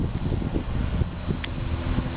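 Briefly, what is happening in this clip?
Piston-engined light aircraft, a Piper PA-30 Twin Comanche and a single-engine low-wing plane, climbing away after takeoff: a continuous engine and propeller drone.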